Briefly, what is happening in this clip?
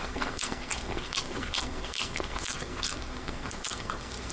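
Close-miked chewing of a fish-cake bar (eomuk bar).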